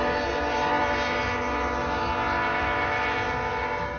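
Train horn sounding one long steady blast of several tones at once, fading away near the end: a warning blast at a railway crossing.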